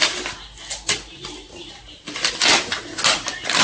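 Paper bag of wheat flour being opened and handled, giving a few sharp crinkles and rustles of paper, the loudest in the second half.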